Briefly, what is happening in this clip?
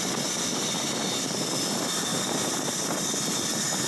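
Passenger train running at speed, heard from an open window of a Mk3 coach: a steady rush of wheel-on-rail noise and air, with a faint high squeal from the wheels over it.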